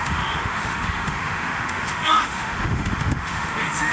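Football training on a grass pitch: irregular thuds of footballs being kicked and players' footfalls, with distant shouting voices.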